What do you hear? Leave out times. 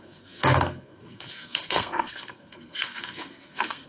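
Hardcover picture book being opened and leafed through.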